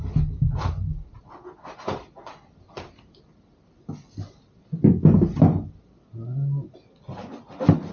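Hands rummaging in a cardboard shipping box and unpacking packed parts: rustling of cardboard and foam with scattered clicks and knocks. About four and a half seconds in comes a louder clatter as the parts are set down on the table, and near the end another sharp knock.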